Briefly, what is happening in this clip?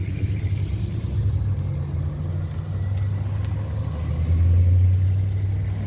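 Classic cars driving slowly past one after another, their engines low-pitched and steady. The engine sound swells as individual cars go by.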